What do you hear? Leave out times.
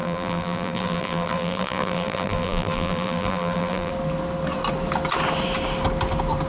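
Scattered plastic and metal clicks, taps and knocks from handling wiring and fitting an aftermarket double-DIN car stereo into the dashboard's radio opening.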